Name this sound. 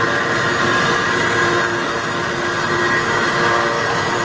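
rock drill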